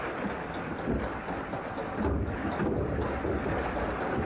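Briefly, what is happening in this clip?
River rapids ride water rushing and splashing around a round raft as it floats down the channel, with frequent sharp splashes and knocks.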